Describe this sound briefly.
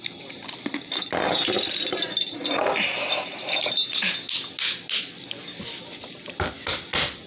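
Hands handling things close to the microphone: a string of sharp clicks and clinks.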